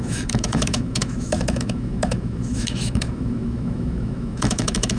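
Typing on a computer keyboard: scattered single keystrokes, then a quick run of keystrokes near the end.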